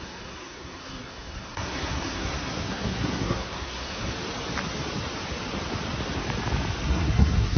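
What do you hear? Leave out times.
Outdoor wind noise.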